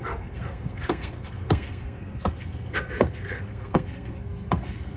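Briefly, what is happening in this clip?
Trainers landing on an exercise mat during plank knee-tuck jumps.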